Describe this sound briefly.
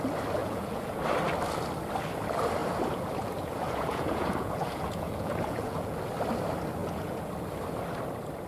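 Passing container ship heard from shore: a low, steady engine hum under wind buffeting the microphone and the wash of water.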